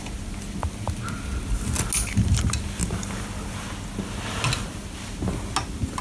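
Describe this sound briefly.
A long steel hex driver clicking and scraping against screw heads and the metal frame as the turbine mount screws are tightened. It makes a handful of sharp, scattered clicks.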